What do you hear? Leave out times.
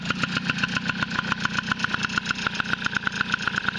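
Tomos A35 50cc two-stroke moped engine with a Tecno Bullet exhaust starting.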